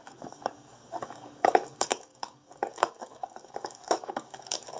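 Blind-box toy packaging being handled: an irregular run of crinkles and crackles.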